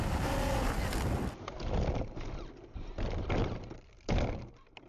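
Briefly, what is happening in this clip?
Traxxas UDR RC truck driven hard over dirt, heard from a camera mounted on its chassis: the electric motor whines up and down in pitch over a constant rush of wind, tyres and spraying dirt.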